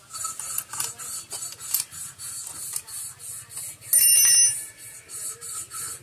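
Small metal clicks from hand work on a scooter's rear wheel, then one loud metallic clang a little past halfway that rings for about half a second. Throughout there is a steady, fast, high-pitched pulsing, about four pulses a second.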